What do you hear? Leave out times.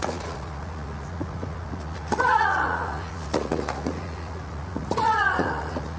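Tennis rally.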